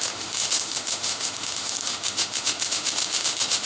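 Thin plastic packet crinkling in the hand as powder is tipped out of it, a rapid irregular run of crisp crackles over a low steady hum.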